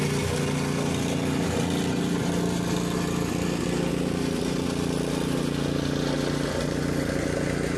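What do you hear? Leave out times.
Small engine of a red tow-behind field mower running steadily as it works away across the field.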